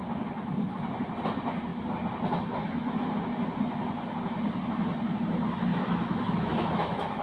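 A running passenger train heard from inside a coach's vestibule: a steady, loud rumble and hum of the moving carriage, with a few faint clicks from the wheels over rail joints.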